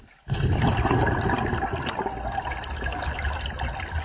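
Underwater scuba exhaust bubbles from a diver's breathing gear, a dense gurgling rush that starts suddenly about half a second in and keeps going.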